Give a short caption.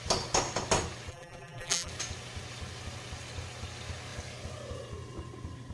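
Chicken in yogurt gravy sizzling in a black kadai on a gas burner.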